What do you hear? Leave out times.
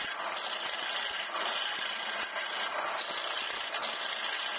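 Wood lathe spinning a thick wooden blank while a hand-held turning chisel cuts into it: a steady scraping hiss of the tool peeling off shavings.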